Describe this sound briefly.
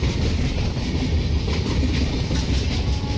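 LHB passenger coaches of an Indian express train rolling past close by: a loud, steady rumble and rattle of wheels on rail. In the later part thin, high wheel-squeal whines come in over the rumble.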